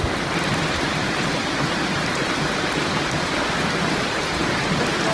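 Steady rain falling, an even hiss with a few separate drops tapping now and then.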